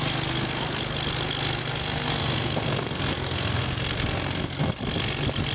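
A vehicle engine running steadily at low speed, a low even drone that holds the same rhythm throughout.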